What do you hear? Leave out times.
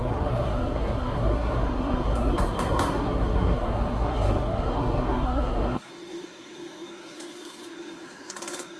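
Daisy-chained CyberPower UPS units switching to battery after mains power is pulled.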